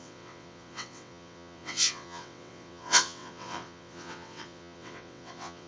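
Metal tin-can lid being punctured with a can piercer: a series of sharp metallic clicks and scrapes, the loudest about three seconds in with a brief ring.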